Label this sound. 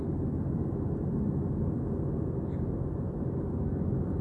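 outdoor ambience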